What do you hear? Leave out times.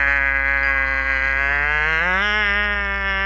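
A hanging metal wind chime rings with many overlapping tones as it is struck again and again.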